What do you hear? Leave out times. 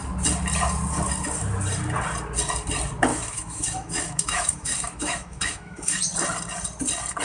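Wooden spatula stirring and scraping rice grains with pieces of kencur and turmeric around a dry non-stick frying pan as they are dry-roasted.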